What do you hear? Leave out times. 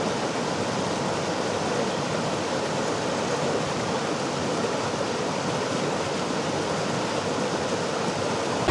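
Mountain stream rushing and splashing over rocks, heard first through the Panasonic HC-V700 camcorder's built-in microphone.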